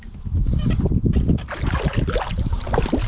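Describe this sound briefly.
A hooked sheepshead splashing and thrashing at the water's surface right beside a kayak.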